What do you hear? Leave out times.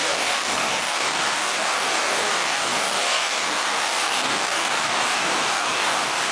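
Tall waterfall plunging down a cliff: a steady rush of falling water with no breaks.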